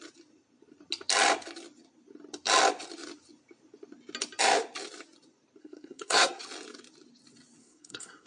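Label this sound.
squeeze bottle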